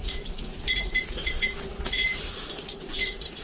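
Small bell on an ice-fishing rod jingling, a string of short rings on the same pitch that come closer together near the end.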